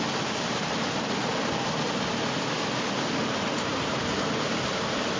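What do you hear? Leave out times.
Steady, even rushing noise, with a few faint ticks now and then.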